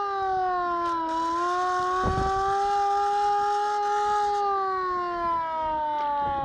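Hand-cranked mechanical siren wailing. Its pitch dips, climbs back and holds, then falls slowly through the last few seconds as it winds down. A brief low thump comes about two seconds in.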